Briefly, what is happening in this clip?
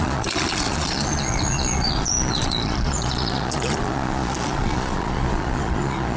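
A hooked young bream splashing and thrashing at the water's surface as it is played in on a float rod.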